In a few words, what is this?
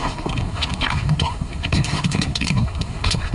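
steering hub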